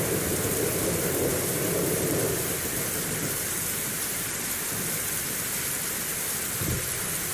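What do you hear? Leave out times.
Heavy rain pouring steadily.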